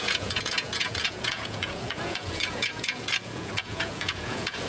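Metal spatula clanking and scraping against a wok in quick, irregular strokes while pad thai noodles are stir-fried, over a faint sizzle.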